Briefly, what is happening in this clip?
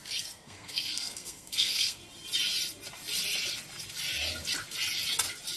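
A cow being milked by hand into a jar.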